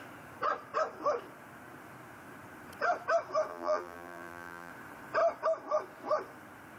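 Pit bull barking in quick runs of three or four barks, with pauses of a second or more between the runs, over a steady faint hiss.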